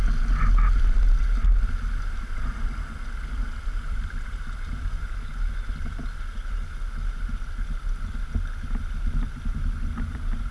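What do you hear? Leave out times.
Kayak on calm water.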